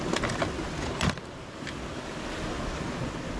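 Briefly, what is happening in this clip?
Wind buffeting the microphone over the wash of surf on the rocks, with a few sharp knocks and rustles of clothing and gear close by.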